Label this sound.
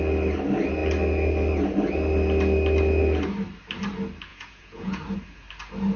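stepper motor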